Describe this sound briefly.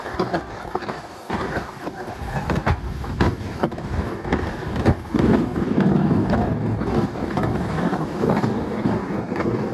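Alpine slide sled running down its trough track, with a continuous rough rumble and rattle of the sled on the track and wind on the microphone.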